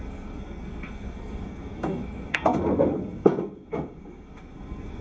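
Pool balls clacking together several times, in a quick cluster about halfway through.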